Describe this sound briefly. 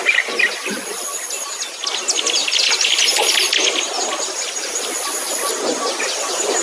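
Backyard songbirds chirping and calling in quick runs of short notes, heard through a bird-feeder camera's microphone. A faint, very high thin tone comes and goes behind them.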